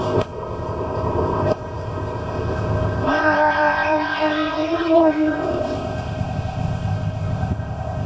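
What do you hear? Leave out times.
Passenger coaches rolling past close by, with a steady rumble and clatter of wheels on the rails.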